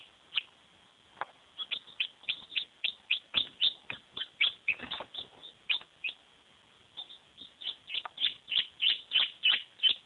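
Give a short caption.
Newly hatched chicken chick peeping faintly.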